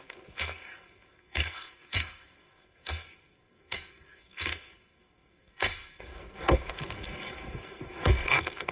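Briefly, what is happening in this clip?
Hatchet chopping into the base of a thin standing tree trunk.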